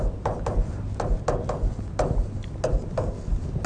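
Chalk writing on a chalkboard: a quick series of short scratching strokes, about three a second, as words are written out.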